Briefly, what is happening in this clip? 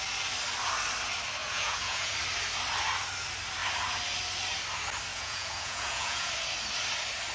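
Cordless screwdriver spinning a scrub-brush attachment over a wet, soapy rubber puzzle mat: a steady scrubbing hiss with the motor's whine wavering in pitch as the brush is worked.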